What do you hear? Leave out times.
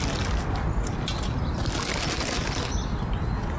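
Plastic shopping bag crinkling and rustling in irregular bursts as it is handled and opened, over a steady low rumble.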